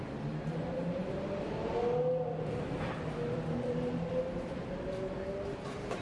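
A motor vehicle's engine running close by over steady street noise, loudest about one and a half seconds in.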